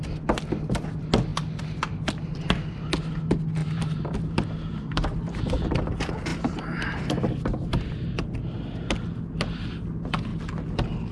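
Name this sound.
fish flopping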